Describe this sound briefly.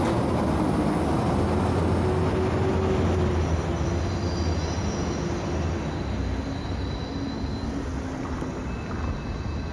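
Seagrave tower ladder fire truck's diesel engine idling steadily.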